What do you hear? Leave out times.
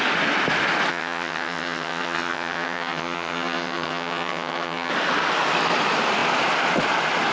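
Steady rushing of a river rapid, a constant even roar of water, with a few sharp clicks scattered through it.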